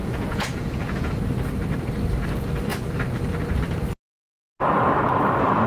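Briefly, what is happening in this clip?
Airliner cabin noise: a steady low rumble of engines and airflow with scattered light clicks.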